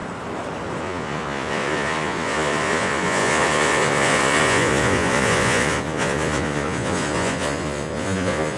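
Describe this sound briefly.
Museum MTV-82 tram running slowly on depot track, its wheels rolling and clattering over the rails.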